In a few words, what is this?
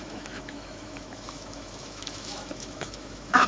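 spoon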